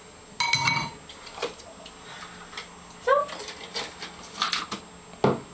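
Kitchen clatter: dishes and cutlery clinking and tapping on a counter, with a sharp knock near the end. A couple of short wordless vocal sounds are mixed in, one about half a second in and another around the middle.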